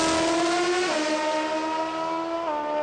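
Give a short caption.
Pro Extreme drag-racing motorcycle engine running steadily on the starting line.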